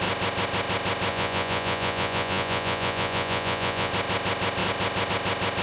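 A steady, engine-like mechanical drone with an even beat several times a second.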